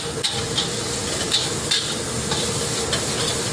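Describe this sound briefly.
A metal spatula scraping and clanking against a steel wok in quick irregular runs as fried rice is stir-fried, over a steady sizzling hiss.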